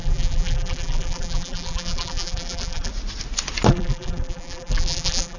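Tip of a liquid glue bottle rubbing across a paper strip, a faint scratching, with one sharp knock about three and a half seconds in. Near the end, hands press and smooth the strip onto card stock with a soft rustle.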